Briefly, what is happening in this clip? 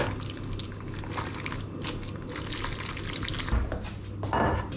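Fettuccine and pesto being tossed in a nonstick frying pan with tongs.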